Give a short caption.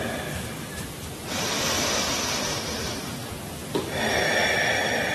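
A woman breathing slowly and deeply through her nose during a calming breathing exercise. Soft, long breaths.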